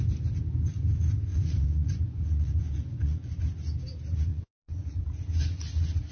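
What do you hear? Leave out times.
Dry paintbrush bristles sweeping dust off the neck and deflection yoke of a CRT picture tube: repeated short, scratchy brush strokes over a steady low rumble.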